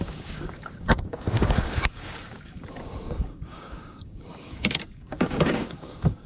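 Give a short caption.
Irregular knocks, bumps and rustles of a large mulloway being hauled aboard a small boat in a landing net, the net's metal frame knocking against the boat and gear.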